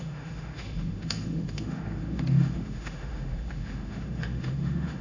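Light metallic clicks and taps of a combination wrench working a coarse-threaded steel cylinder-head stud loose, over a low steady hum.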